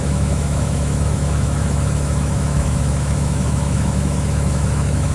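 Steady low hum of an idling engine or motor, growing slightly louder near the end.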